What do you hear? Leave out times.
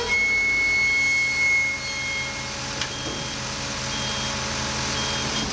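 Macro M60 compact street sweeper running steadily while its hopper lowers.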